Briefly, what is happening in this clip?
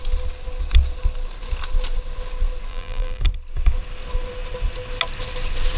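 Wind buffeting a helmet-mounted camera's microphone while a mountain bike rattles and jolts over a bumpy forest trail at speed, with a thin steady whine underneath.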